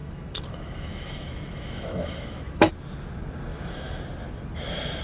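Soft breathing over a low, steady background of room noise, with a single sharp click about two and a half seconds in.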